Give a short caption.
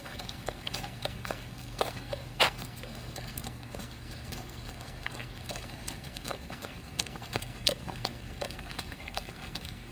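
Hooves of a horse led at a walk on wet pavement: a string of irregular clops.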